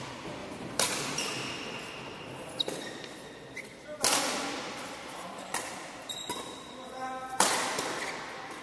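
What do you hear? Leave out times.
Badminton rackets striking a shuttlecock in rallies.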